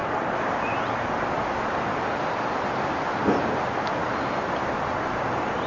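Hushed outdoor golf gallery standing silent over a putt: a steady faint hiss of open air, with a few faint bird chirps and one soft knock about three seconds in.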